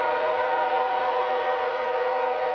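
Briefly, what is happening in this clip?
Locomotive air horn on the CP Holiday Train sounding one long, loud, steady chord of several notes.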